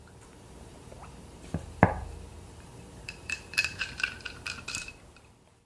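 Glass jar of lemonade stirred with a plastic straw: a single knock about two seconds in, then a quick run of bright, ringing clinks against the glass. The sound cuts off shortly before the end.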